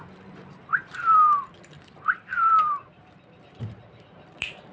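A clear whistled call, a short rising note followed by a longer falling slur, repeated three times. Near the end there is a soft thump and then two sharp clicks.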